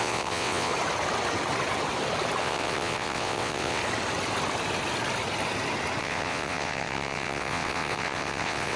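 Shallow rocky stream running over and between stones close by: a steady rush of flowing water.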